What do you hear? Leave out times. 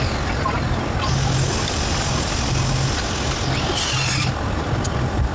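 Rattan cane strands rubbing and scraping as they are worked through a woven cane chair seat, with two short, louder scraping strokes, one early and one late, over a low steady hum.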